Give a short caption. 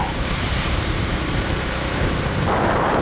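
Wind rushing over the microphone of a moving motorcycle, with the motorcycle's engine and tyre noise underneath.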